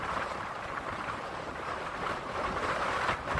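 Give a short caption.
Strong wind buffeting the microphone over storm surf breaking on the beach.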